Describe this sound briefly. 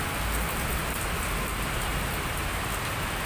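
Heavy rain pouring down steadily in a dense, even hiss.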